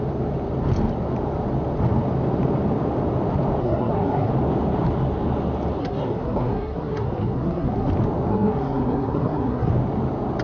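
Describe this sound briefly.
Steady road and engine noise heard inside a car's cabin cruising at expressway speed, with a few brief knocks scattered through.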